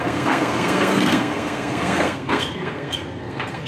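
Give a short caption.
Industrial sewing machine stitching in short bursts.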